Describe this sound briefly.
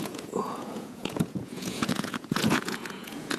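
Close rustling and crinkling of a winter jacket and fishing tackle being handled as a fish is hauled up through an ice hole. Scattered sharp clicks run through it.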